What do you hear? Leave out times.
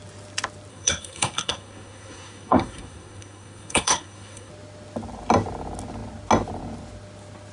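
Irregular sharp clinks and taps of a fork against a glass bowl of beaten egg and a ceramic tray as chicken nuggets are dipped and breaded by hand, about eight in all.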